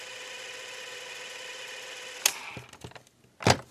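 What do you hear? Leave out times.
Panasonic RQ-309S cassette recorder's tape-transport motor running with a steady whine.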